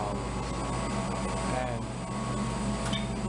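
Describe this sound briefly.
Steady droning hum of mechanical-room equipment.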